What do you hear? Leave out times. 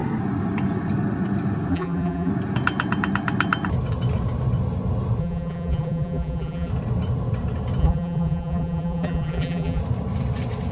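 Stovetop cooking: onions caramelising in an enamelled cast-iron pot, stirred with a wooden spoon, over a steady low rumble.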